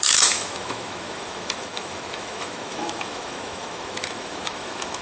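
Small hard-plastic parts of an Acid Rain B2.5 Stealth Stronghold toy clacking in the hands: a sharp cluster of clacks about a third of half a second in, then faint scattered clicks as plastic knobs are worked into the track sections.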